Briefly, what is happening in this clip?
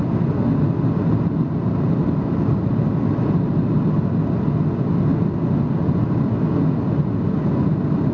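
Steady cabin drone of a Boeing 737-800 in flight, heard from a window seat over the wing: its CFM56 jet engines and the airflow past the fuselage make a deep, even rush, with a faint steady whine above it.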